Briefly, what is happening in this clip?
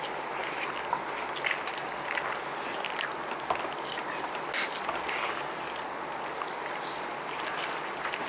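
Eating by hand off banana leaves: small scattered clicks and rustles of fingers working rice on the leaves, along with chewing, over a steady hiss.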